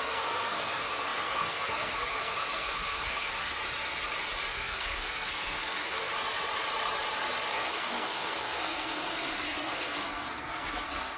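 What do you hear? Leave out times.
Water rushing hard from a hose.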